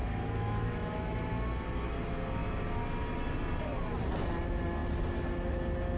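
Scania K280UB city bus heard from inside the cabin while under way: a low diesel drone with a whir of several whining tones rising steadily as the bus accelerates. About four seconds in the tones drop and settle lower, as at a shift of its ZF automatic gearbox. The whir is the odd whirring this bus is known for.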